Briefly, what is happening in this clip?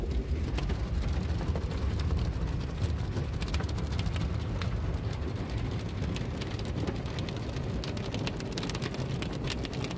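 Automatic soft-cloth car wash heard from inside the car's cabin: water spray and cloth wash strips hitting the roof and windows, a steady noise with a deep rumble that starts suddenly.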